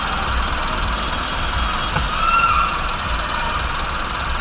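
Steady traffic noise heard from inside a car stopped in traffic, with engines idling nearby and a faint short tone about two and a half seconds in.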